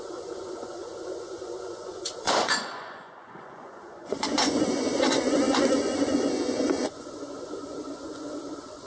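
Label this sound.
rifle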